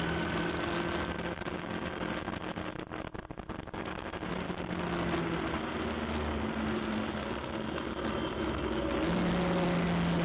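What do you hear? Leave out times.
Racing Locost's 1300cc engine at full racing pace, climbing in pitch through the gears.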